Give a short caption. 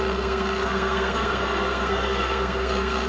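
Milling machine spindle running steadily with a drill bit in the chuck.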